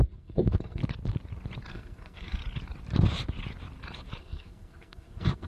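Norwegian Forest Cat biting and chewing blades of cat oat grass close to the microphone: irregular crunching and rustling, with a few sharp knocks a moment in, about three seconds in and near the end.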